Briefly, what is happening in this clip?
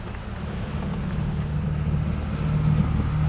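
Wind buffeting the microphone.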